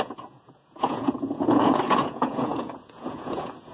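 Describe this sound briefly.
Irregular scraping and shuffling with scattered knocks, as a person shifts about on a mechanic's creeper on a garage floor.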